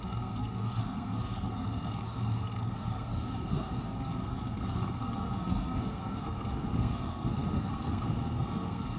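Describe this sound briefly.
Bicycle riding over wet pavement, heard from a handlebar-mounted camera.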